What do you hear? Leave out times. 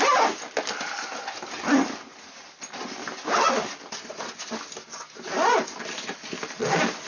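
Zipper and nylon strap webbing of a 5.11 Rush 72 backpack being pulled and handled, in about half a dozen short rasping strokes.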